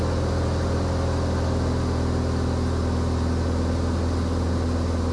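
Cirrus SR20's four-cylinder piston engine and propeller running in flight, a steady low drone.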